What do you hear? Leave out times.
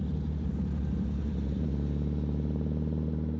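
Suzuki Hayabusa inline-four engine running under way. Its pitch shifts in steps several times.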